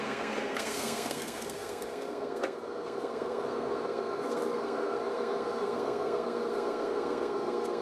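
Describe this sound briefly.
Old metal lathe running steadily as it rough-turns a small metal part down in diameter, its motor and gearing giving a steady mechanical whine.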